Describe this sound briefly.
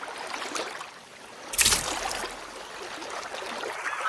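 A flock of birds calling.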